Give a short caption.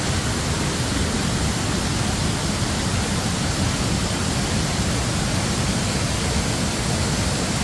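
Waterfall rushing into a plunge pool: a steady, loud noise of falling and churning water with a deep low rumble.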